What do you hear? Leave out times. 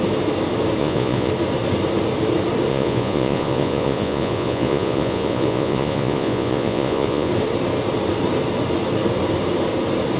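Hotpoint Ultima S-Line tumble dryer running a drying cycle: steady hum and whoosh of the motor, fan and turning drum.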